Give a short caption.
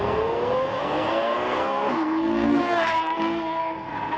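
Sports car engines revving and accelerating past one after another, the engine pitch climbing in rising sweeps.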